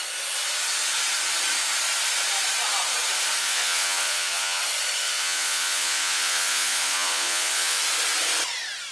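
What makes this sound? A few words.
paddle mixer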